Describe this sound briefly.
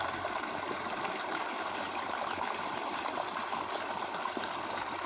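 Pumped well water gushing from a hose pipe into a concrete cattle trough as it fills: a steady, splashing rush.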